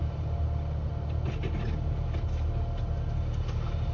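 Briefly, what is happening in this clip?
Kubota SVL75-2 compact track loader's diesel engine running steadily, with scattered clanks and rattles from the working machine.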